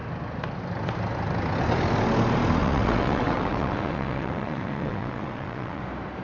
Av. des Sept Bonniers, Forest, Belgique - Ambulance and street ambience
Recording from 2009 (PCM-D50), siren sound was saturated, I recently decliiped it with Izotope RX9 declip module and it's quite ok.
4 January 2009, 12:30